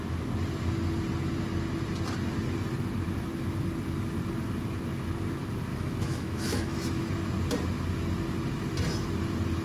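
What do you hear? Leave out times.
A machine's steady hum with a constant low tone.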